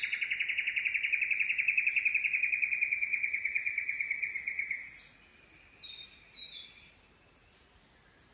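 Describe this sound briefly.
Pre-dawn forest birds calling: many short, high chirping phrases repeated throughout.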